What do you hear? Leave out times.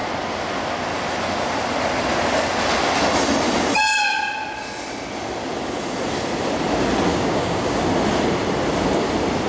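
Freight train approaching at speed, its noise building.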